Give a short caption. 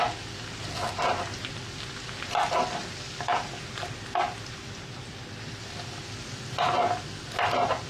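Knife dicing a yellow bell pepper on a cutting board: irregular single cuts, each a sharp knock as the blade meets the board.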